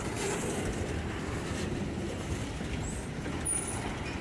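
Freight boxcars rolling past on the rails, a steady low rumble of steel wheels on track.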